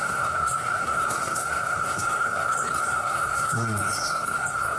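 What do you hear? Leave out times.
Hummingbird video soundtrack played through a hall's loudspeakers.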